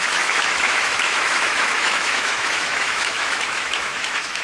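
Audience applauding: a steady patter of many hands clapping that fades away near the end.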